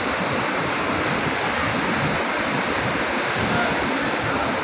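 Fast white-water mountain river rushing below: a steady, unbroken rush of water.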